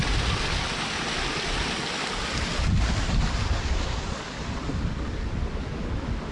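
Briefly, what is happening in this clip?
Sea surf washing onto a beach, with wind buffeting the microphone.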